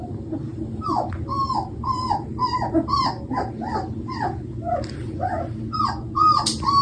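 Two-week-old German Shepherd puppy whimpering: a run of short, high cries, about three a second, each rising and then falling in pitch, starting about half a second in.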